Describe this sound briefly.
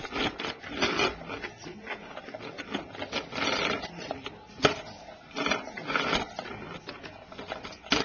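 Scratching and rubbing as a Goffin's cockatoo moves against the camera and a plastic bucket.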